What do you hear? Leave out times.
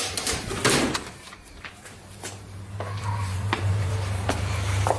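Metal tools clattering and knocking as a tool chest drawer is rummaged.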